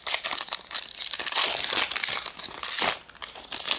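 Foil booster-pack wrapper crinkling and crackling as it is torn open by hand, dense for about three seconds, then quieter rustling with a sharp snap near the end as the cards come out.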